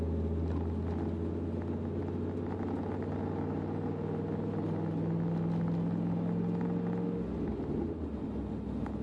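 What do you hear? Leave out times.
Straight-piped exhaust of a 1998 Dodge Dakota, heard from inside the cab. It rumbles low at light throttle.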